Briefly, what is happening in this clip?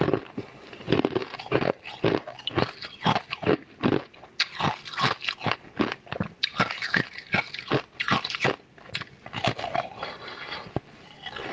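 Close-miked eating: a person biting and crunching a clear, translucent sweet, a dense run of crisp crunches and chewing with short pauses between bites.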